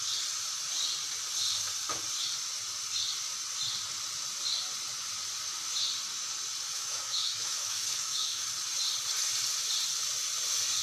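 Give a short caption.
Boneless chicken pieces with ginger-garlic paste frying in oil in a metal pot, a steady sizzle with small crackles, while a silicone spatula stirs them now and then. The chicken is being fried until the water from the ginger-garlic paste cooks off.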